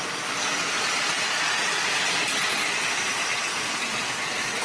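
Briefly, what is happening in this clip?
Model railway train running on the layout: a steady rolling rattle of small wheels on the track and the whir of the locomotive's electric motor.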